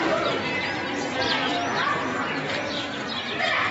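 Small birds chirping repeatedly in short, high, arched notes, with a louder call near the end.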